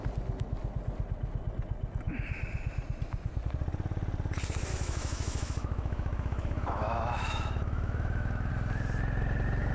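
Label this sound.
motorcycle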